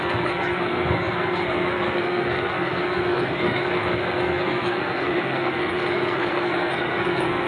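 Steady machine-like hum: one constant tone under an even hiss, unchanging throughout.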